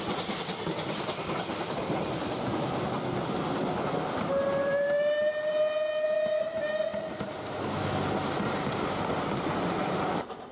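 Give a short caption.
Bulleid West Country-class light pacific steam locomotive approaching under steam, its exhaust beats growing steadily louder.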